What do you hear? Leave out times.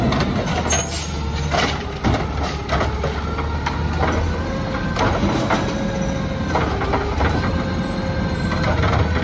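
Automated side-loader garbage truck working a curbside bin: the diesel engine runs and rises in pitch as the hydraulic arm whines, grabbing, lifting and dumping the cart, with repeated clanks and knocks of the cart and arm against the body. An air-brake hiss comes through as well.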